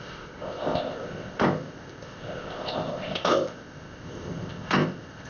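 Mini C-arm of an Orthoscan FD Pulse being swung through its joints by hand: four short sliding sounds, each ending in a sharp clunk as the arm stops.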